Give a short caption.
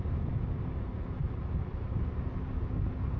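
Wind buffeting the microphone over the steady running noise of a moving vehicle.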